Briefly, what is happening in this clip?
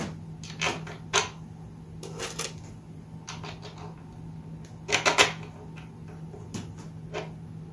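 Small irregular clicks and taps of a metal outboard setback mount being handled and fitted against a model boat's wooden transom.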